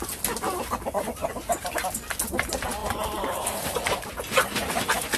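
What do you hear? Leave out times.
Hens and roosters clucking softly while they feed, over many quick, irregular clicks of beaks pecking at pellets in metal feed pans.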